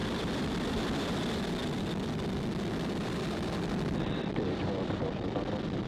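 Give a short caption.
Falcon 9 rocket's first stage, nine Merlin 1D engines, running at full thrust in the climb after liftoff: a continuous rumbling roar.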